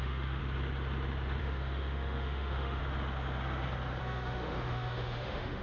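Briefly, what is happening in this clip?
Farm tractor pulling a loaded silage trailer, its engine running steadily and growing louder as it approaches. It passes close by with a rush of tyre and trailer noise.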